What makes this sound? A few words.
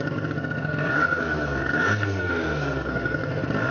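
quad engine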